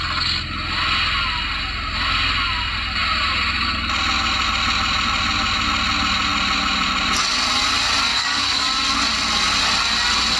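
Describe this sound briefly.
Toy RC rock crawler's electric drive motors and plastic gearboxes whining.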